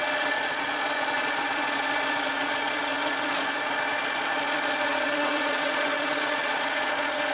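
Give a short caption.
Powered winch running steadily, paying out cable to lower a hinged boat mast.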